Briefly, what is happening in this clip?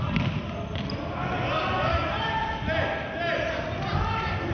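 Indoor soccer game on a hardwood court: the ball being kicked and bouncing off the wooden floor again and again, with players' running feet and their shouts and calls, all echoing in a large hall.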